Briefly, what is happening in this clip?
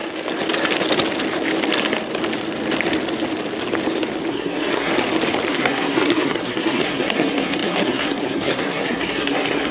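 Mountain bike rolling down a dirt and gravel track, with tyres crunching on loose stones, the bike rattling and a steady buzzing hum.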